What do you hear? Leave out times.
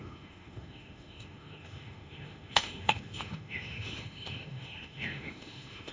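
Small birds chirping now and then.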